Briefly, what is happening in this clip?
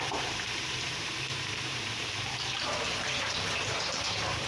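Besan-battered bread sandwiches shallow-frying in hot oil in a pan, a soft sizzle with scattered crackling pops.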